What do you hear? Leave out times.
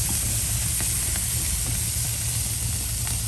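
Ribeye steaks sizzling on hot grill grates as they sear.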